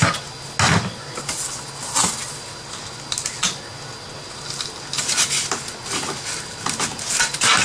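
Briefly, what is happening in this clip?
Cardboard sheets being handled and pressed together on a table: scattered taps and light scrapes.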